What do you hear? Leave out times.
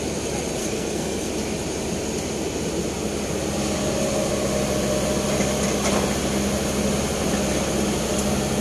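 Sumitomo S265 hydraulic excavator's diesel engine running steadily as it digs and lifts a bucket of soil out of a trench.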